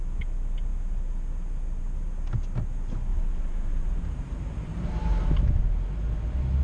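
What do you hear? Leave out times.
2011 Honda Civic with a 1.4-litre petrol engine driving: a steady low engine and road rumble inside the cabin, with the engine note shifting pitch a few times.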